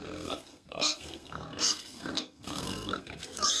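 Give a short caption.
Hand-milking a cow.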